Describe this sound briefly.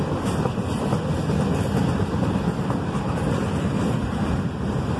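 Freight cars rolling past below: a steady rumble of steel wheels on the rails.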